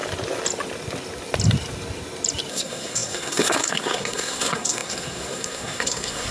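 Bare hands digging into and breaking up damp, cracked mud: scattered crunches, squelches and small clicks of soil, busiest about three seconds in and near the end.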